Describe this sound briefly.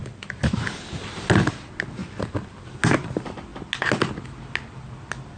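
Hard plastic clicks and knocks at irregular intervals, about five sharp ones with lighter ticks between, as a yellow plastic Play-Doh tool is handled and pressed into pink dough over a plastic bin.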